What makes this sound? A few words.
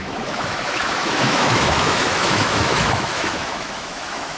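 waves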